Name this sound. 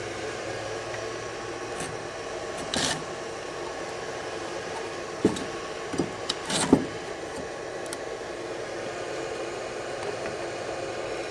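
metal plates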